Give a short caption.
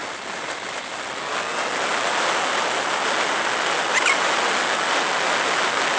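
Wind and road noise of a motorcycle at expressway speed, picked up by a helmet-mounted camera.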